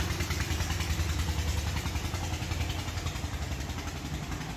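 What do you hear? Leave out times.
An engine running steadily with a rapid, even throbbing pulse.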